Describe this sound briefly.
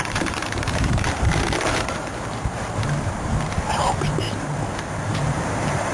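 Rustling and handling knocks on the microphone.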